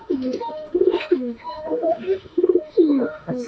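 Several Teddy pigeons cooing in a loft, a steady run of low coos that rise and fall and overlap one after another.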